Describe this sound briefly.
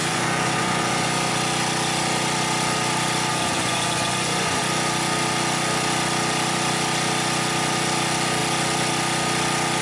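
Husky 1850 W portable generator's small OHV engine running steadily at an even pitch on natural gas, fed through a hose into the bottom of the carburetor with the main jet removed.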